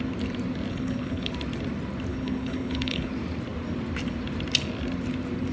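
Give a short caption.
Close-up eating sounds of a person chewing brown stew chicken with rice: soft wet mouth noises and a scattered series of short sharp clicks.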